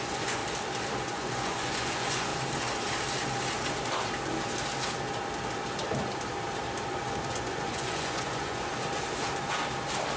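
Composite baseball bat being rolled by hand between the rollers of a bat-rolling press, giving a few scattered light clicks and creaks over a steady hiss and faint steady hum.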